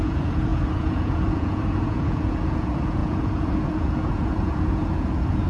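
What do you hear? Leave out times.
Steady low rumble of road traffic and wind.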